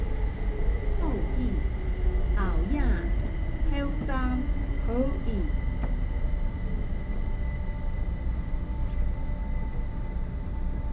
三民區, Kaoshiung City - KMRT
from Aozihdi station to Kaohsiung Main Station
Kaohsiung City, Taiwan, 13 May